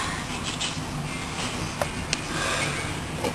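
A person breathing through the nose, several short breaths, with a couple of faint sharp clicks about two seconds in.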